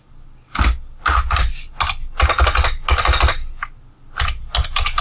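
Typing on a computer keyboard: quick runs of keystrokes starting about a second in, with a short pause near the four-second mark.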